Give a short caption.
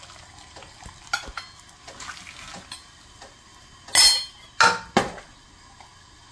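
A metal ladle and a stainless steel canning funnel clink sharply against glass canning jars as hot brine is ladled into jars of sliced squash.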